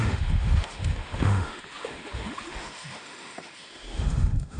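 Water splashing and gurgling as a hooked largemouth bass thrashes at the surface, with wind rumbling irregularly on the microphone.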